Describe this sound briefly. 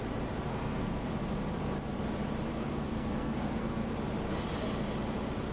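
Single-girder electric overhead crane travelling along its runway: a steady rumble and hum of its travel drive and wheels on the rails, with a few brief high-pitched squeaks along the way.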